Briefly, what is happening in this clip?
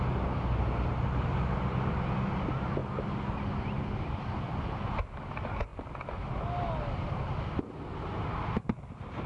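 Aerial firework shells bursting one after another, a continuous loud din of booms and crackling broken by several abrupt short gaps.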